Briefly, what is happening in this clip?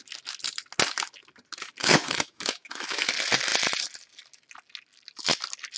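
Foil and plastic wrappers of baseball card packs being torn open and crinkled by hand, in irregular bursts of crackling with short pauses between them.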